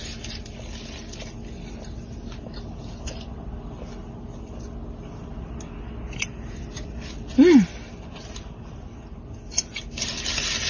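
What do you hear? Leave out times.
Steady low rumble of a car's engine running, heard from inside the cabin, with faint rustling and clicks.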